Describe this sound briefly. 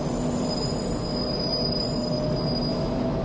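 Bombardier Innovia APM100 rubber-tyred people mover pulling into a station.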